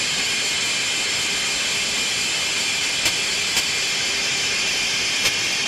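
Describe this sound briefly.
Hwacheon VT-3000 vertical turning center cutting the outer diameter of a large forged steel ring: a loud, steady, high-pitched cutting noise over the machine's running, with about ten sharp ticks scattered through it.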